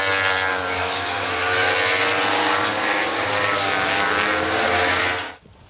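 MotoGP racing motorcycles' four-cylinder engines running hard at high revs as the bikes pass trackside, a loud, dense note held at a nearly steady pitch. It cuts off abruptly about five and a half seconds in.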